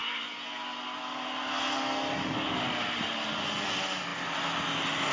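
Citroën Saxo rally car's engine running hard as the car approaches, growing louder, then its pitch falls gradually through the second half as the driver comes off the throttle for a bend. A couple of faint sharp clicks sound near the end.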